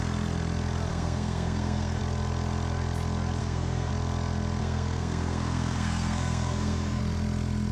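Tender's outboard motor running steadily at constant speed as the dinghy moves across the water.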